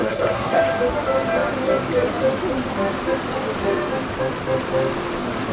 Český Krumlov, Tschechische Republik - Straßenmusik
Český Krumlov, Tschechische Republik, Straßenmusik